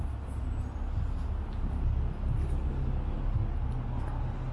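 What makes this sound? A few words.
traffic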